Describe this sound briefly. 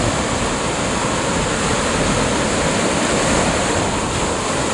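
Small waves breaking and washing up a sandy shore against boulders, the surf swelling and easing, with wind buffeting the microphone.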